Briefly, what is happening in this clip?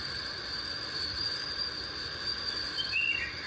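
Crickets trilling steadily over a background hiss and low rumble.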